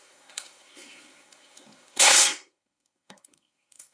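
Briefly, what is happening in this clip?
Metal parts being handled: irregular clinks, knocks and short scrapes.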